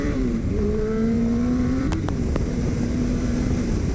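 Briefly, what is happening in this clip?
2000 Yamaha R1's inline-four engine under hard acceleration: a rising pitch.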